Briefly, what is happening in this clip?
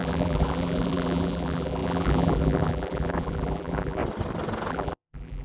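Wind buffeting the microphone over a steady low hum on the deck of a ship at sea.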